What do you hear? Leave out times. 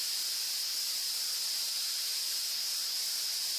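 Steady hiss of the air blow, with a high-pitched whine from a CNC spindle running a diamond-coated R3 ball end mill at 20,000 rpm as it mills cemented carbide.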